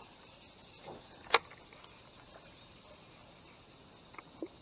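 Handling of a baitcasting reel on a rod: one sharp click about one and a half seconds in, a softer one just before it, and a few faint ticks near the end, over a faint steady hiss.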